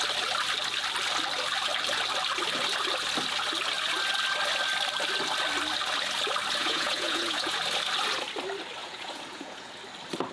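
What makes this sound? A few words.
water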